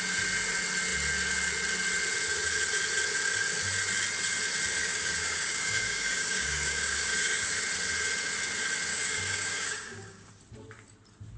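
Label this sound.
blender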